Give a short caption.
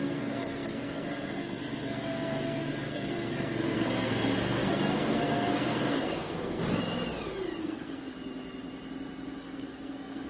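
John Deere X738 garden tractor's three-cylinder diesel engine running as the tractor drives forward off its mower deck.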